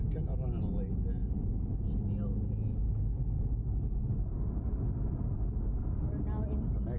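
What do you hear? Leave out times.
Steady low rumble of a car's engine and tyres heard from inside the cabin while driving, with voices talking briefly at times.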